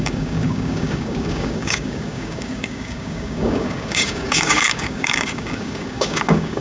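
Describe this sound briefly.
Storm noise heard through a window.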